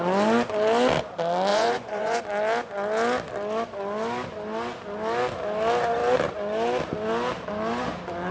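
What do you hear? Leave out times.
A car doing a burnout.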